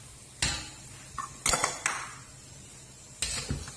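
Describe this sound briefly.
Metal spatula knocking and scraping against a stainless steel wok while stir-frying pork pieces.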